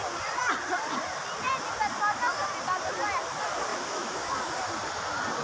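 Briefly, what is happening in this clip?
Steady rush of a large multi-jet fountain, its many water jets spraying up and falling back into the pool, with a crowd of people talking over it.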